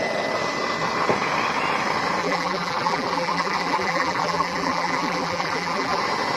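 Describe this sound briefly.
Used-oil stove burner running on forced air.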